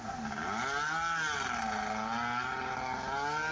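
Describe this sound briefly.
Sea-Doo jet ski's two-stroke 720 engine revving hard as the ski whips tight donuts and turns, its pitch rising and falling over and over, with water spraying off the hull.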